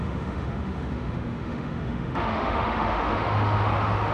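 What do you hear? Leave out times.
Road traffic noise: a steady rush of passing vehicles with a low engine hum underneath.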